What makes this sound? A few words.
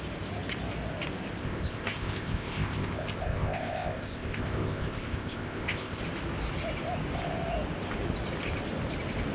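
dove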